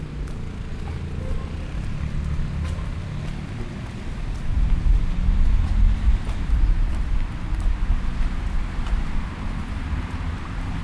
Nea Paralia (Garden of Sound), Thessaloniki, Greece - Playing with sound sculptures during a sounwalk with friends
The Garden of Sound has a lot of sound sculptures, we had a great time with them during a soundwalk for World Listening Day 2012.
Salonika, Greece, 19 July 2012